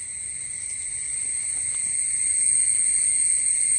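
Insects calling outdoors: a steady high-pitched drone that grows slowly louder.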